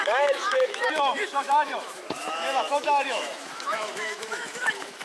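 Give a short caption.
Many high-pitched children's and adults' voices shouting and calling over one another across a football pitch, with no clear words.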